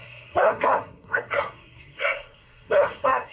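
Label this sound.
dog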